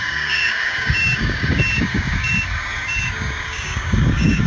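Reversing alarm from the sound module of a 1/14 Tamiya Mercedes-Benz Actros RC truck, a short high beep repeating evenly about one and a half times a second while the truck backs up. Low rumbling swells come in near the end.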